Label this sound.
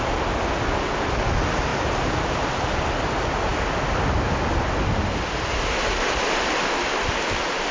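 ocean waves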